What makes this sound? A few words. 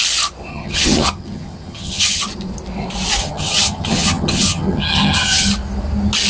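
trowel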